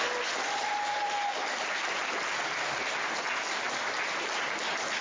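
Audience applauding steadily, with a voice briefly heard near the start.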